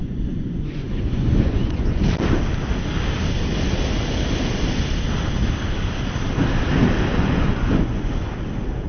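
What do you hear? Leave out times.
Wind buffeting an action camera's microphone in flight on a tandem paraglider.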